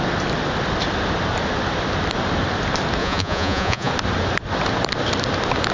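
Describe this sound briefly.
Heavy rain falling steadily during a thunderstorm, with a scattering of sharp ticks.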